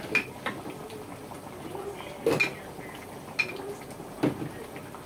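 Kitchenware and plastic containers knocking and clinking as they are handled on a shelf: about five short sharp knocks, the loudest a double knock about two and a half seconds in.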